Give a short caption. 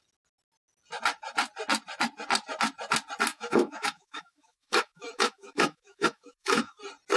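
Large kitchen knife chopping red onion and chili on a bamboo cutting board: sharp knocks of the blade on the wood, three slow strokes.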